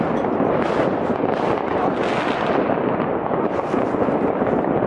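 Many fireworks going off at once across a city: firecrackers, rockets and batteries blend into a dense, unbroken wash of overlapping bangs and crackles with no single blast standing out.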